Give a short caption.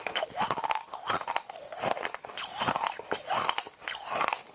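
Close-miked crunching and chewing of hard mini candies: rapid, irregular sharp cracks and crackles as the candies are bitten and ground between the teeth, going on without a break.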